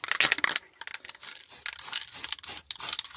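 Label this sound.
scraping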